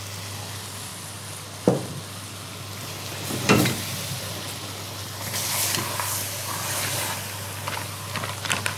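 Crab shells, vegetables and spices sizzling in a cast-iron casserole as white wine goes in, with a spoon stirring through them. Two sharp knocks come about one and a half and three and a half seconds in, and a run of light taps near the end.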